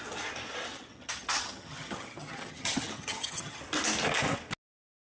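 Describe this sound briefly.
A kitten scrambling about on a hardwood floor and through crinkly plastic air-pillow packaging.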